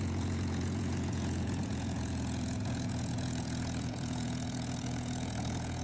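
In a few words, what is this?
aircraft engine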